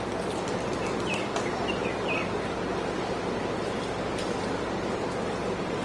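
Steady low running noise of a passing chemical tanker's machinery, with a few short bird chirps about one and a half to two and a half seconds in.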